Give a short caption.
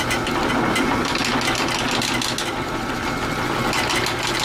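Drill press running with a type F twist bit boring a deep hole into a UHMW polyethylene block.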